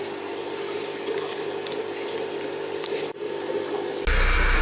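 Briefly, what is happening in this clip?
Aquarium air bubbles from a sponge filter's air line rising and popping at the surface in quick, irregular ticks over a steady low hum.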